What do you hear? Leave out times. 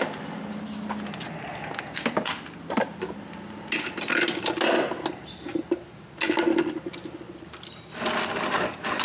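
Hard plastic clicking and clattering as a reacher grabber's jaws close on small plastic toy bins and the bins are dropped into a larger plastic bin, in irregular knocks.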